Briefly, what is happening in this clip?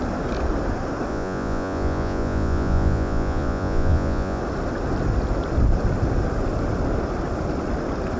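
Shallow stream running steadily over stones, with low wind rumble on the microphone at times and a few light splashes of hands in the water.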